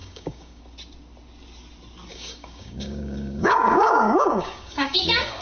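A dog's loud wavering whine-howl about three and a half seconds in, its pitch rising and falling three times over about a second, after a quieter stretch.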